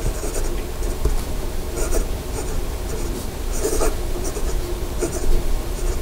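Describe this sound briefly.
Steel-nib fountain pen, a Leonardo Momento Zero Grande 2.0, writing on notebook paper: quiet scratching of pen strokes that comes in short bursts, with small pauses between letters and words.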